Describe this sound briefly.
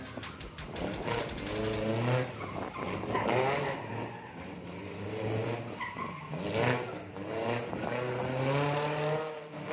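Suzuki pickup's engine revving hard again and again, the pitch climbing and falling with each burst, as it is thrown around a slalom course with tyres squealing.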